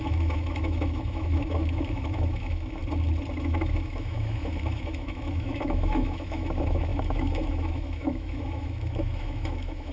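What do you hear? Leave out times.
Tuna boat's engine running steadily, a low drone, under a hiss of spraying water and sea, with a few faint knocks late on.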